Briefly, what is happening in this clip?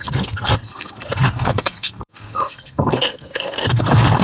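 Wooden box pieces being handled on a work surface: scattered knocks, taps and scrapes of wood set down and pressed together.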